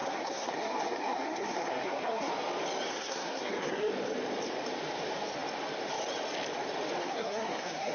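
1/16-scale RC tanks running: a steady, loud mechanical clatter and whir from their gearboxes and tracks, with scattered small clicks.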